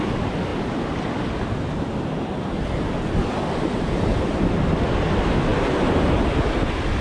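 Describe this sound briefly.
Atlantic Ocean surf.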